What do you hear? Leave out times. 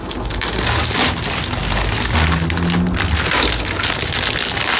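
Thin clear plastic packaging bags crinkling and rustling as they are handled and opened, with many sharp crackles.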